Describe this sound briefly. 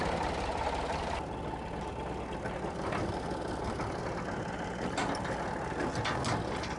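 Tractor engine running steadily.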